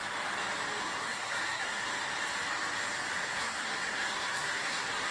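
Model train running along the layout's track, giving a steady hiss-like running noise that holds level throughout.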